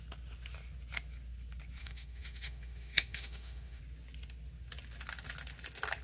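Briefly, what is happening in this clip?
Clear plastic photocard sleeves crinkling and rustling as cards are slid into them, with scattered light clicks and taps.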